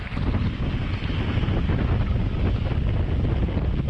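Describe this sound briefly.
Wind buffeting a bike-mounted action camera's microphone over the rolling noise of mountain bike tyres on a gravel road.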